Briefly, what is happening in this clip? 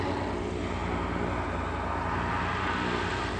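Propeller engines of the Goodyear Zeppelin NT airship Wingfoot One running.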